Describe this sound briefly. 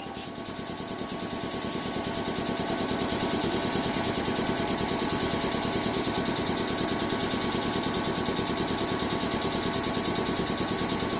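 Ichibata 2100 series electric train arriving and braking to a stop, its motor and gear whine falling steadily in pitch.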